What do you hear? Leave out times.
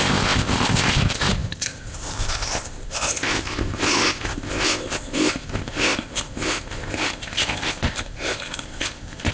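Close-miked crinkling of a crisp packet and crunching of crisps.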